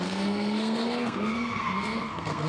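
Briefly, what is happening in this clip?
A BMW and a Nissan Skyline drifting in tandem: their engines rev up and fall back again and again as the drivers work the throttle, over continuous tyre squeal from the sliding tyres.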